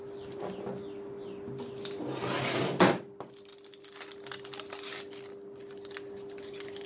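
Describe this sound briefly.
Paper wrapping rustling and crumpling as it is peeled off a knife handle, with a few sharp knocks as the knife and clamp are handled.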